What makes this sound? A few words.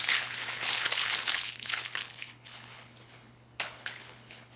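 paper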